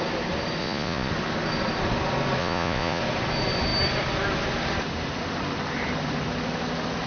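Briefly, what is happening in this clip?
Steady motor vehicle engine noise with a low, even hum and faint traffic.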